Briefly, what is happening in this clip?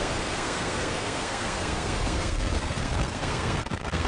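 Loud, steady hiss of static from an analog FPV video link's audio channel, with no motor whine or other distinct sound standing out.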